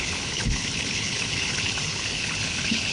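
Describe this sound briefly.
Fish frying in a skillet of hot oil on a portable gas stove: a steady sizzle, broken by a few short sharp clicks.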